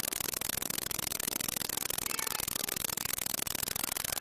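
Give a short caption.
Steady hiss of static that covers the whole recording evenly, with no clear sounds standing out: a badly degraded audio track.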